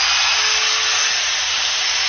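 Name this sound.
die grinder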